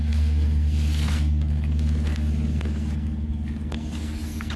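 A resin-soaked patch on its plastic-wrapped packer being pushed into a PVC pipe lying on a plastic tarp: plastic sliding and scraping, with a few sharp clicks, over a steady low hum.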